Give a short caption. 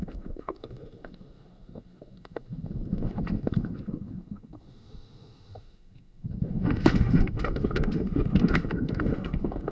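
Scuba regulator exhaust heard underwater.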